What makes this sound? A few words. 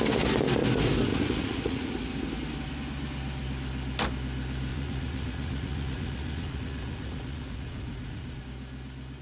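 car engine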